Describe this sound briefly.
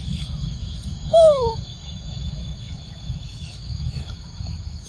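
Forest ambience: a steady high insect drone over a low rumble.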